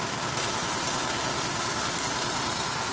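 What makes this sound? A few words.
impact wrench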